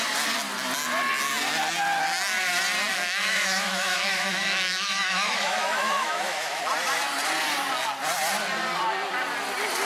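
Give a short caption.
Several motocross dirt bike engines revving hard through corners and climbs, their pitch constantly rising and falling as the riders shift and throttle on and off.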